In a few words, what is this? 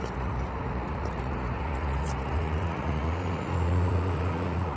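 ambience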